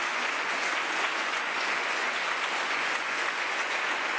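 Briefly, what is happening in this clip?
A quiet moment.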